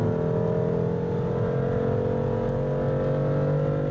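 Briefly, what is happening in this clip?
BMW engine heard from inside the cabin on a fast lap of a race circuit.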